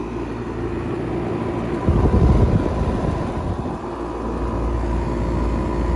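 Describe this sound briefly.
2003 Fedders central air conditioner's outdoor condenser unit running: a steady hum from the compressor and condenser fan.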